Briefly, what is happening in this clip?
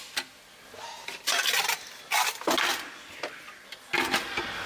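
Irregular knocks and clattering of hard objects being handled, with several stretches of scraping or rustling noise.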